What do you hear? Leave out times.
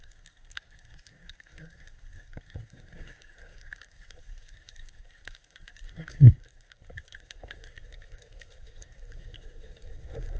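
Underwater ambience picked up by a camera in the sea: a constant fine crackling and hiss with low rumbles of movement.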